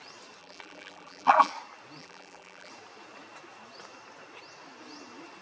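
One short, loud bark with a double peak about one and a half seconds in, over faint high chirps repeating about twice a second.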